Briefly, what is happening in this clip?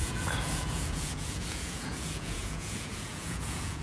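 Cloth duster rubbed back and forth over a chalkboard, erasing chalk writing: a steady scrubbing made of repeated short strokes.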